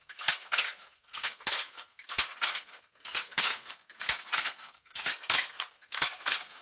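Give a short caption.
Wooden handloom weaving.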